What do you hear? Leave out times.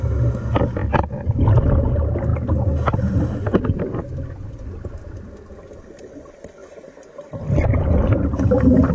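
Underwater, a scuba diver's regulator breathing.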